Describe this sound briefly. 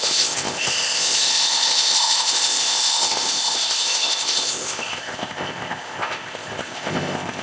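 Bandsaw running and cutting through a wooden block.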